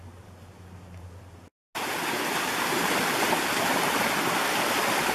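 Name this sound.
creek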